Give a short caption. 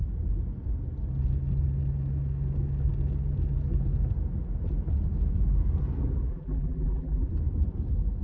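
Car engine and road noise heard from inside the cabin while driving, a steady low rumble.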